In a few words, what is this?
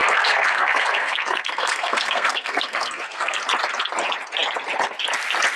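audience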